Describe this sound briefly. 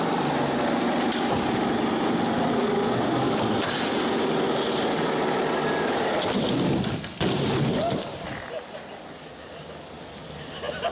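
Skateboard wheels rolling fast over a smooth skatepark floor and ramps, a steady grinding rumble, with a few sharp board impacts.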